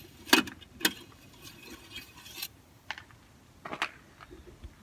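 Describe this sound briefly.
Clattering knocks, clicks and scrapes of hard plastic and metal from handling an oil bottle, a plastic funnel and the dipstick at an engine oil filler.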